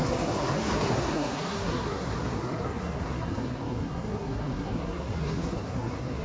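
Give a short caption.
Ocean surf washing onto the beach in a steady rush, with wind on the microphone.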